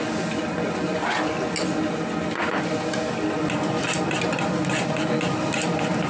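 Metal utensils and pans clinking and knocking while food is handled at a fish cake bar stall, with a sharper knock about two and a half seconds in.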